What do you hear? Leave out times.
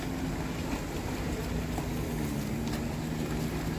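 Motorboat engines running steadily as the boat passes close by at harbour speed, a continuous low hum with faint steady engine tones, with wind noise on the microphone.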